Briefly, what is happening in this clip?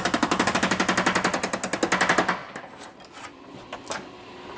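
Yoder power hammer pounding a 3003 aluminum panel with rapid, continuous blows, shrinking the metal between its dies.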